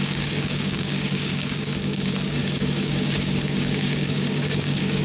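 Chopped onions, garlic and green chillies sizzling in hot oil in a non-stick pan, turned with a silicone spatula, with a steady low hum underneath. The sound cuts off abruptly near the end.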